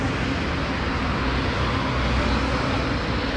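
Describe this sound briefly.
Road traffic at a wide city intersection.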